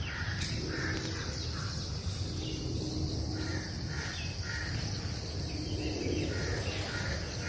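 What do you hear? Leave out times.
Woodland birds calling in runs of short, quickly repeated notes, over a steady high-pitched buzz that runs throughout.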